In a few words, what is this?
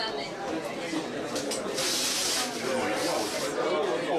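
wrapping paper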